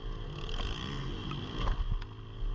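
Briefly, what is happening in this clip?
Onboard sound of a pit bike engine revving hard, its pitch climbing and dropping again and again as the bike is ridden along a dirt trail, with clattering and knocks from the rough ground.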